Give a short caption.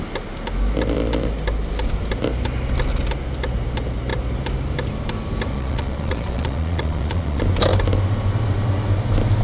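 Car cabin noise on the move.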